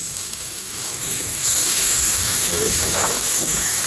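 Steaks sizzling on an iron grate over wood coals. The sizzle jumps louder and brighter a little before halfway, as a steak is turned over with a fork.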